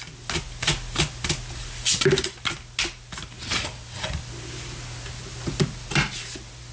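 Tarot cards being handled and laid out on a table: an irregular string of light taps and clicks as cards are drawn from the deck and set down, over a steady low hum.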